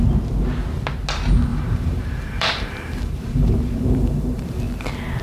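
Rustling and low rumbling of a woven blanket and clothing as a person lying on a yoga mat pulls the blanket over herself and settles, with a few soft taps about a second in and again near three seconds.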